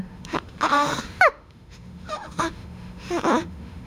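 Young infant cooing and squealing: about four short high-pitched vocal sounds with gliding pitch, the clearest about a second in.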